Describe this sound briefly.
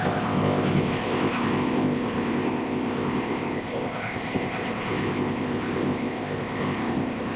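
A Tobu 50090 series electric train passing at speed, its wheels rushing loudly on the rails, with a steady ringing tone alongside.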